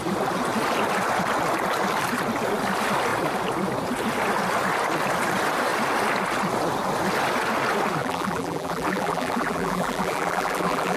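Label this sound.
water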